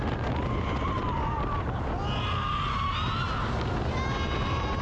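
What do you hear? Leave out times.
Roller coaster riders giving about four long screams over the steady rush of wind and the rumble of the coaster train, with wind buffeting the microphone.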